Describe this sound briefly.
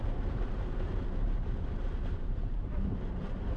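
Engine and exhaust of a 2006 VW GTI MK5 (turbocharged 2.0-litre four-cylinder on a Stage 2 tune, catless downpipe and Magnaflow cat-back) heard from inside the cabin under hard acceleration.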